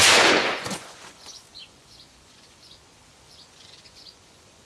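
Gunfire right at the start, loud and sudden, dying away within about a second. After it, birds chirp faintly.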